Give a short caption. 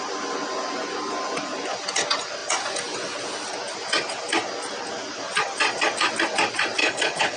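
Hand tools clicking and knocking on metal during work on a Scag Tiger Cub's steering linkage.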